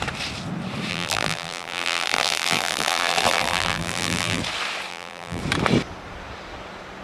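Skis scraping and carving on hard snow through slalom gates, with wind on the microphone. A few sharp clacks come in the first seconds, and a loud rushing stretch sits in the middle. A last surge just before six seconds in cuts off suddenly to a steadier, quieter hiss.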